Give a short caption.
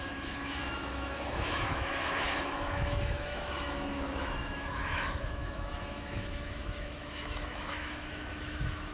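Small model jet turbine engine of a radio-controlled jet whining steadily in flight, its pitch shifting slightly as it passes.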